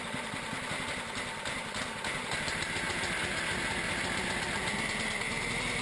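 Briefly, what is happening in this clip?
Single-cylinder GX200-clone four-stroke engine running on the bench while it belt-drives a 3D-printed Roots supercharger on its first run up to speed.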